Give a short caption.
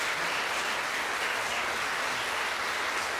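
Large audience applauding.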